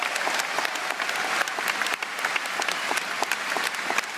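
Large seated audience applauding: a dense, steady mass of handclaps.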